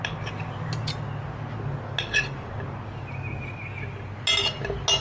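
A knife tapping and clinking against a plate while cheese is cut into cubes. A few light taps come first, then louder clinks about four and a half and five seconds in.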